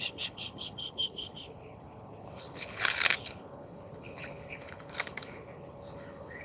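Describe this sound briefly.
Outdoor insect and bird ambience: a steady high insect drone.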